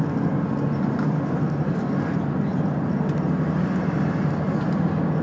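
Route bus running steadily, its engine and cabin noise heard from inside the bus.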